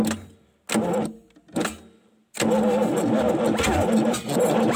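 Electric starter cranking a YaMZ-238 V8 diesel engine. It turns in short stop-start bursts, then from about two and a half seconds in it cranks continuously with an even pulse. The owner suspects the batteries are weak.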